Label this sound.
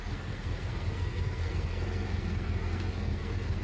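car engine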